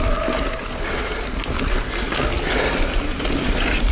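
Niner Jet 9 RDO mountain bike rolling over a dirt singletrack: steady tyre and trail noise with a low rumble, and two sharp clicks from the bike about a second and a half and two and a quarter seconds in.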